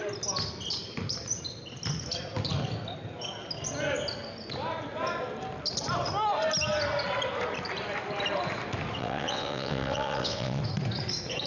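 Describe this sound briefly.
Basketball game sounds: a ball bouncing on a hardwood court under a steady mix of voices calling and shouting, with many short knocks and clicks.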